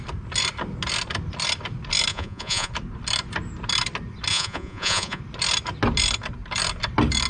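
Hand ratchet wrench clicking in steady strokes, about two clicks a second, as it backs off the wheel-clamp nuts on a spoke-style truck hub.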